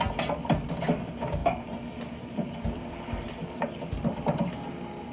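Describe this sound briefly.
Cooked shellfish being tossed in a stainless steel pot with a wooden spoon and a spatula: irregular clacks, knocks and scrapes of the utensils against the pot and the mussel shells.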